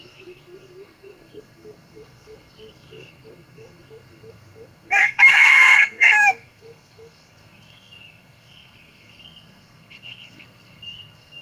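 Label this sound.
rooster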